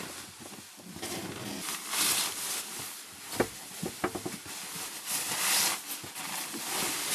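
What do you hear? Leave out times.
A sleeping bag and blanket rustling as they are handled and spread out, in uneven bursts of fabric rustle with small knocks and clicks.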